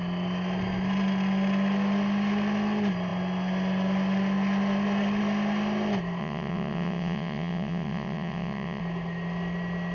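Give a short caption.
Skip Barber race car's 2.0-litre SOHC engine under full throttle, heard onboard, accelerating hard.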